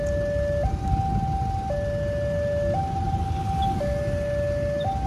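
Railway level-crossing warning alarm sounding a two-tone signal, a lower and a higher note alternating about once a second while the barrier is down for a passing train, over a low rumble of traffic and the train.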